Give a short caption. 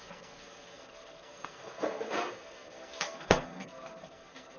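A few sharp knocks and clicks of handling.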